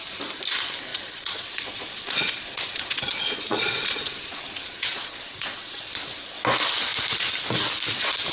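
Whole spices (coriander seeds, cumin, fennel, peppercorns, dried red chillies) sizzling as they roast in a little oil in a non-stick kadai, with scattered sharp clicks of seeds popping. From about six and a half seconds in, the sizzling and clicking get louder as a wooden spoon stirs the spices.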